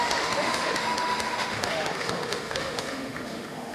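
Audience clapping and calling out, scattered sharp claps over a hall-wide murmur of voices, dying away toward the end.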